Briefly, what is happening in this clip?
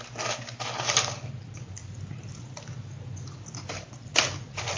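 Eating noises.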